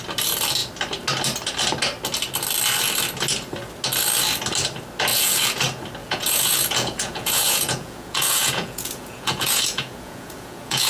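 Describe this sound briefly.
Ratchet socket wrench clicking in quick runs as an axle nut on a generator wheel is tightened, with occasional metal knocks.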